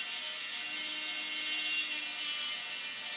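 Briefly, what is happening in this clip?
Powered bone saw running steadily as it cuts the osteotomy through a dog's tibial crest, a high whine whose pitch sags and recovers a few times under load.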